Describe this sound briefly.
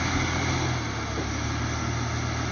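Caterpillar D5M crawler dozer's diesel engine running hard as it pushes brush and trees, its note dropping and picking up several times as the load changes.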